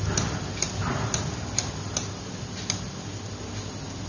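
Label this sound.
computer clicks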